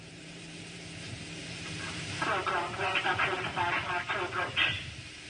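A faint hiss with a steady low hum, slowly growing louder. About halfway through, indistinct voices come in for a couple of seconds, then fade.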